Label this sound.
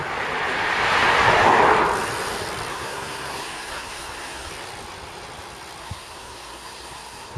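wind noise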